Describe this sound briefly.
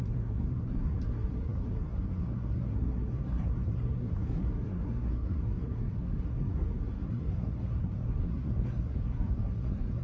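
CTA Yellow Line rapid-transit train running at speed, heard from inside the car.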